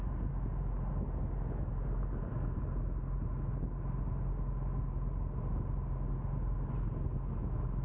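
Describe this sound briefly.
Steady engine hum and road noise from riding along a city street among motorbikes and cars.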